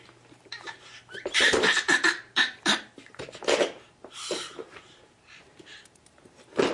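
A baby's excited breathy squeals and shrieks in a string of short bursts, thickest from about a second and a half to three and a half seconds in, with one more near the end.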